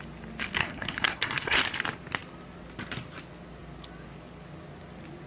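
Clear plastic bag crinkling as a USB cable is pulled out of it, densest in the first two and a half seconds, with a few lighter crackles about three seconds in.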